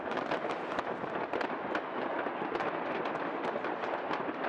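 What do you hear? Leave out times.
Dense barrage of many fireworks going off at once: aerial shells bursting and firecrackers cracking. The bangs are so many that they merge into a steady loud din, with sharp cracks all through it.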